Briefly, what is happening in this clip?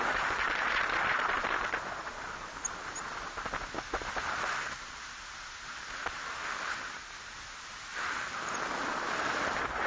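Wind rushing over the microphone of a paraglider in flight, swelling and easing in gusts, with crackling clicks in the louder stretches.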